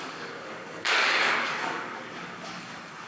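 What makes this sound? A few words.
thud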